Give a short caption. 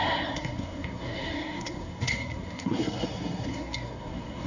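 A few scattered light metallic clicks and taps: a nail being worked against a dime stuck in the neck of a wine bottle.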